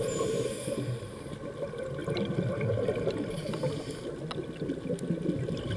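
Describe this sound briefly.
Scuba diver breathing through a regulator: a short hiss on each inhale.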